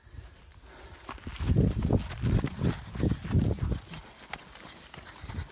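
Running footsteps thudding on dry ground, about three a second for a couple of seconds, then easing off. A man says "yeah" over them.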